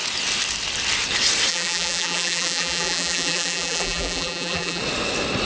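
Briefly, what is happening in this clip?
Sliced potatoes and onions with dried rosemary sizzling and bubbling in butter in a frying pan, a steady hiss.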